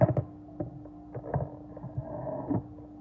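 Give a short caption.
Handling noise of a smartphone on a hard tabletop: scattered knocks and taps as it is turned over, set down and pressed.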